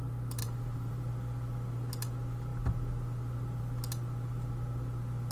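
Computer mouse button clicking about four times, each a quick press-and-release pair a second and a half to two seconds apart, over a steady low hum, with a soft thump about halfway through.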